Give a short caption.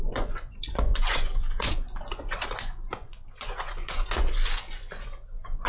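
Crinkling and rustling of a Panini Prizm retail card box being torn open and its foil card packs handled and stacked.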